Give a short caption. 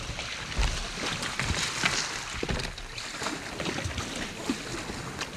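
Kayak paddle strokes splashing in choppy shallow water, mixed with gusts of wind buffeting the microphone.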